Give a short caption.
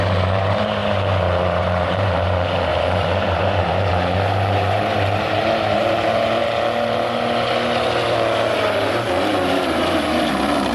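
1999 Peterbilt 379 semi truck's diesel engine running hard under full load while pulling a weight-transfer sled, loud and steady.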